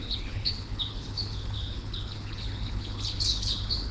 Shuishang Ln., 桃米里, Puli Township - Birds sound
Bird sounds, in the woods
Nantou County, Puli Township, 水上巷, 19 April 2016, 07:04